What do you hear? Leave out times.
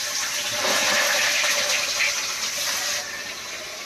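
Turmeric-coated fish pieces sizzling in hot oil in an aluminium karai.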